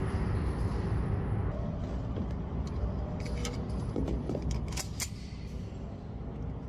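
A Beretta pistol being handled: a handful of sharp metallic clicks and clacks from its moving parts, bunched together a little past the middle, over a steady background rush.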